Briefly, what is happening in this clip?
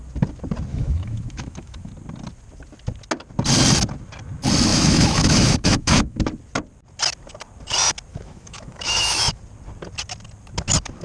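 Hand work on metal parts: scattered clicks, knocks and scraping as a part is handled and fitted at the top of the windshield frame.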